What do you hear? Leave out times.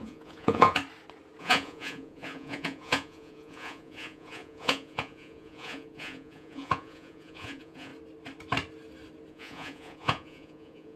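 Pea gravel being handled and set around a shower drain by hand: small stones clicking and clattering in irregular taps, over a steady low hum.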